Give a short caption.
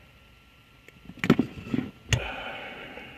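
Wire stripper working thin automotive wire.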